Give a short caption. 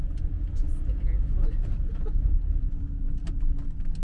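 Motorhome driving in city traffic, heard from inside the cab.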